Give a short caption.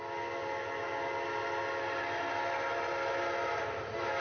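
An Amtrak passenger train's multi-chime horn sounds one long, steady chord as the train approaches the grade crossing.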